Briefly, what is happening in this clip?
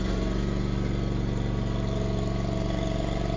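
48-inch commercial mower's engine being started.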